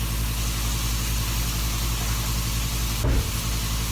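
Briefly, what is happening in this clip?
Filet mignon steaks and mushrooms sizzling steadily as they sear in a cast iron skillet. A few sharp knocks stand out above the sizzle.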